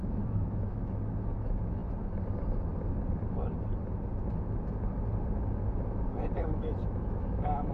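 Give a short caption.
Steady low engine and road rumble inside the cabin of a moving vehicle.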